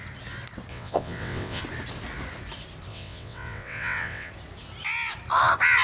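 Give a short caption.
A flock of house crows cawing while they feed, with short calls scattered throughout.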